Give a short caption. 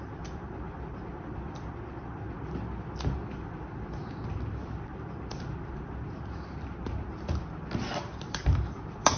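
Plastic toy parts and a paper sticker sheet being handled.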